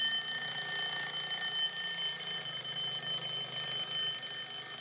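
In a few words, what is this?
alarm clock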